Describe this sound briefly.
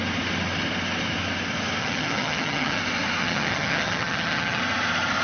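Passenger train coaches rolling slowly past on the rails, with a steady low hum throughout.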